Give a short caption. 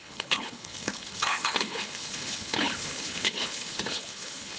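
Chopped pickled radish greens sizzling as they hit hot oil in an iron wok and are stir-fried, with the metal spatula repeatedly scraping and clacking against the wok.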